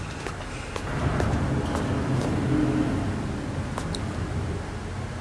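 A man snapping his fingers several times: sharp snaps about every half second at first, then two more spaced farther apart, the last one the loudest, over a low steady background hum.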